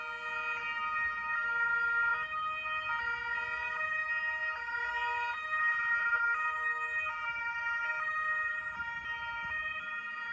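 Several Italian police car two-tone sirens sounding together, each switching between a high and a low note a little under once a second, out of step with one another.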